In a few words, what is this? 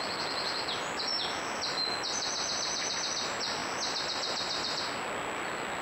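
songbird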